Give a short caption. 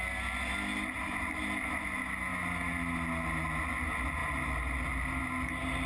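Racing pickup truck's engine heard from inside the cockpit at race pace, its pitch rising and falling again and again as the driver accelerates, shifts and lifts for corners, over a steady hiss of wind and road noise.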